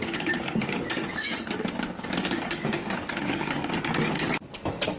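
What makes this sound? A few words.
prayer wheel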